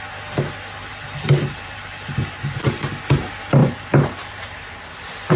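Double-sided tape and card being handled on a wooden desktop: a string of light knocks and crackles as tape is pulled from its roll and pressed along the edges of a card frame.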